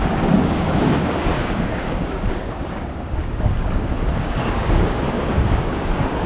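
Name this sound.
ocean surf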